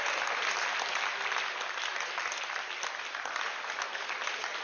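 Audience applauding, the clapping slowly thinning out and getting quieter.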